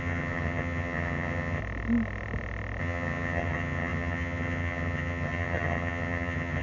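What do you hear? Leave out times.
Steady background drone: a constant low hum with a constant high whine over it, unchanged throughout.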